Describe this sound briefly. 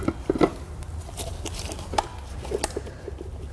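Scattered light metal knocks and clicks as a dual-mass flywheel is seated on the crankshaft flange and its bolts are started by hand.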